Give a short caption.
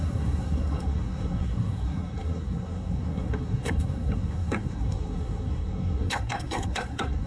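Stick (arc) welding on a lorry's steel body panel.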